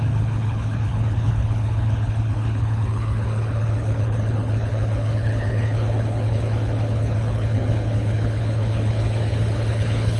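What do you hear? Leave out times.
A motor running steadily with an even low hum.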